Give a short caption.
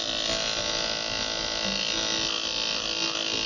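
Electric dog-grooming clippers with a #10 blade running steadily, shaving through a matted coat.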